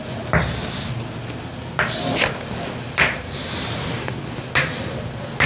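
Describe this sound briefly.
Chalk on a chalkboard while drawing the lines of a triangle: about a dozen sharp taps as the chalk strikes the board, with softer scratchy strokes in between.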